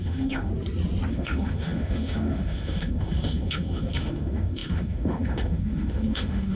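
Close-miked eating sounds: quiet chewing and mouth smacks, with scattered soft clicks as fingers pick the last rice and tomato stew off a plate. There is one sharper click near the end.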